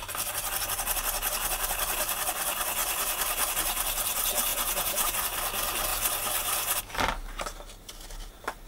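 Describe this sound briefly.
Bristles of a small cut-down paintbrush scrubbing the underside of a multimeter's circuit board to clean it with isopropyl alcohol.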